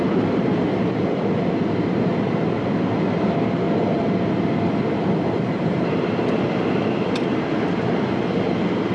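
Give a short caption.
A few sharp clicks.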